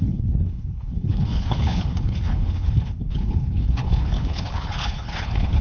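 Boots crunching through snow and a plastic ice-fishing sled scraping over it as it is hauled on its pull poles, over a steady low rumble.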